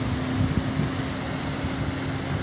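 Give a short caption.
River water surging and splashing against a stone quay wall and steps, stirred up by the wake and return current of a passing inland cargo barge. It grows steadily louder, with two stronger swells of rushing and splashing.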